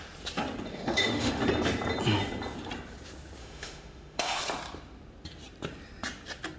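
Light metallic clinks and a short scrape as a steel facing-tool mandrel is handled and fitted into the end of a steel rear axle housing tube.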